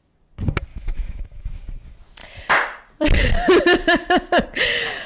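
Handling noise on a handheld microphone, rubbing with sharp knocks, then about three seconds in a person's voice in a quick run of short pitched bursts, the loudest part, with a sharp burst of noise near the end.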